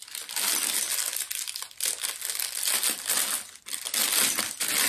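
Clear plastic packaging bag crinkling as it is handled and opened, in irregular rustles with a couple of brief pauses.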